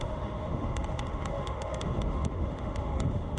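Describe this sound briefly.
Riding a road bicycle: steady wind rumble on the microphone with tyre and road noise.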